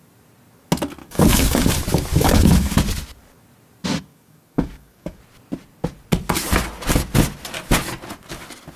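Cardboard box flaps being pulled shut from inside, with a burst of rustling and crinkling that starts about half a second in and ends in a thunk. After that come scattered taps and scrapes on cardboard from inside the closed box.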